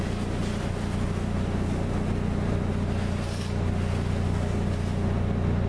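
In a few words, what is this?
crushing machinery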